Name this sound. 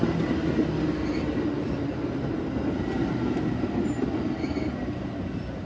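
train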